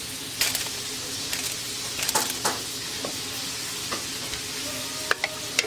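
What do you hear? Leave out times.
Sauce-coated fried chicken being stirred and tossed with a spatula: wet, sticky stirring sounds and scattered light clicks over a steady hiss.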